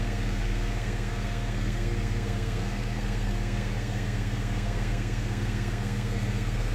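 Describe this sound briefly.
Steady low machine hum with an even hiss underneath, unchanging throughout.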